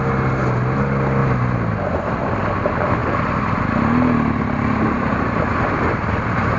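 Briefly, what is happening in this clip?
BMW R 1200 GS LC boxer-twin motorcycle heard from the bike itself, running at low speed on a gravel road with a steady mix of engine, tyre and wind noise.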